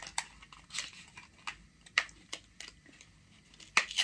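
A phone box's cardboard insert handled by fingers, giving irregular crinkles and small sharp clicks as the SIM ejector tool is worked loose from it. The loudest clicks come about two seconds in and near the end.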